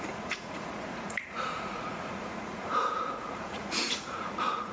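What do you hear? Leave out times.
A man sniffing and gasping as strong wasabi stings his nose.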